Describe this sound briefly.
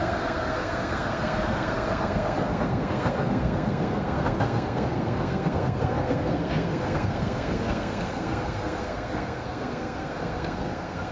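Osaka Municipal Subway Series 10 train running, heard from inside the car: a steady rumble of wheels on rail.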